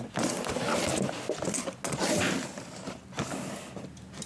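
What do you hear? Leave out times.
Cardboard packaging handled close to the microphone: the box is rubbed, scraped, shifted and knocked against the table, a run of irregular rustles and clicks.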